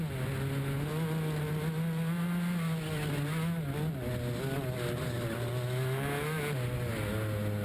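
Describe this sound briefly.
A Club 100 racing kart's two-stroke engine, heard close up, revs high and drops back again and again as the kart slows for corners and accelerates out of them.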